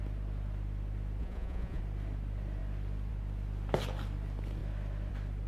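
Room tone with a steady low hum, broken by one short click about three and a half seconds in.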